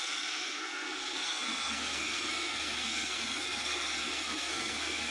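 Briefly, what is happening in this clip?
Steady machinery noise of a spice-grinding plant, a constant rushing hiss with several whining tones through it.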